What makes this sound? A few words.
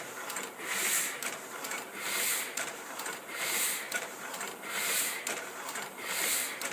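printing press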